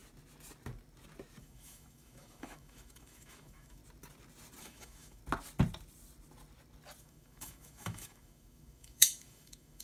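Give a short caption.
A cardboard shipping box handled and turned over on a hard countertop while a small red pocket knife works at its packing tape.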